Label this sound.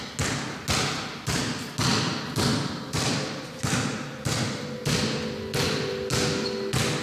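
basketball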